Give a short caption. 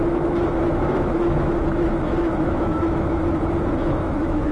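Loud, steady road and engine noise recorded by a vehicle's dashcam, with a hum that slowly drops in pitch.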